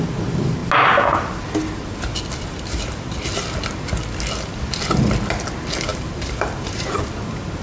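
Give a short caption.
Silicone spatula stirring and scraping a thick almond and condensed-milk paste in a stainless steel saucepan, with light clicks of the spatula against the pan.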